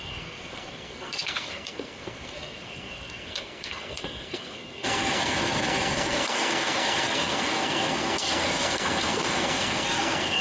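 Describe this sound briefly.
Chicken pieces frying and sizzling in a large metal kadai while a metal spatula scrapes and knocks against the pan as they are stirred.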